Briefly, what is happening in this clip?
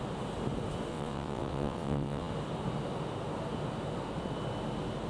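Virgin Class 390 Pendolino electric train moving slowly alongside the platform: a steady hum and whine from its underfloor electrical equipment over a constant rushing noise.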